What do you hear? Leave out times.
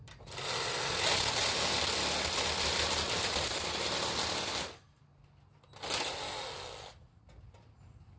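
Reciprocating saw running and cutting through the metal tubing of a tent frame, in four runs.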